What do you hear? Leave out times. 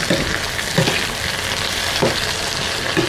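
Chopped tomatoes, onion and chiles sizzling as they fry in oil in an enamel pan, stirred with a plastic spoon that knocks against the pan several times.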